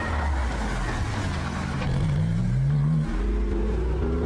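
Sports cars accelerating past; one engine revs up hard, drops in pitch at a gear change about two and a half seconds in, then revs up again.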